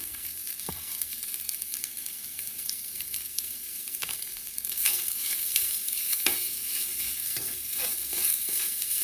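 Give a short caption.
Ground beef with chopped green chiles frying in a nonstick pan, sizzling steadily.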